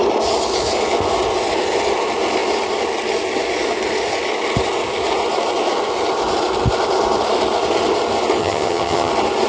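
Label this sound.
robot vacuum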